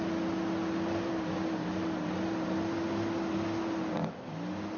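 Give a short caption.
Semi truck's diesel engine revved hard from idle.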